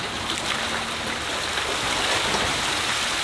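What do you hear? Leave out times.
Water rushing and splashing off a boat hull and its trailer as the boat is hauled up a launch ramp.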